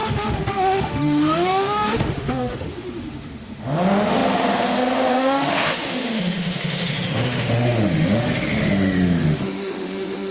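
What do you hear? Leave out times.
Turbocharged car engines revving in a run of short clips, including a Nissan Skyline R34 GT-R's twin-turbo straight-six pulling away. A high turbo whistle rises with the revs and falls away each time the throttle shuts, several times over.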